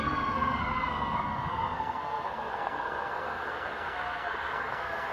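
A fire engine's siren winding down, its pitch falling slowly and steadily over several seconds as it fades, just after a steady air horn chord cuts off at the very start. A low rumble of engine and road noise runs beneath it.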